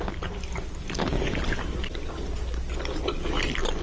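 A person chewing and biting breaded fried chicken close to the microphone, with small irregular crunches.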